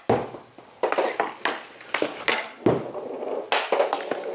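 Hockey pucks shot with a stick off a plastic shooting pad at a canvas target tarp: a rapid, irregular series of sharp clacks as the blade strikes puck after puck and the pucks hit the tarp and drop.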